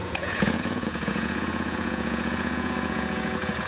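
A drag-racing lawnmower's engine being turned over by a handheld starter held to the engine: a steady whirring hum starts after a click about half a second in and cuts off after about three seconds, over a constant background of engine noise.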